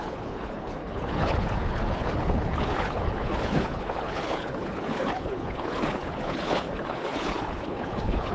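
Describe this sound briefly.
Rushing river water with wind buffeting the microphone, and scattered light knocks and clicks throughout.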